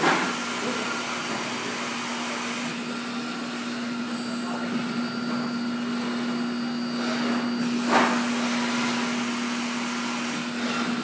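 Robotic truck-unloading machine running: a steady mechanical drone with a constant low hum, broken by two sharp knocks, one just after the start and another about seven and a half seconds in.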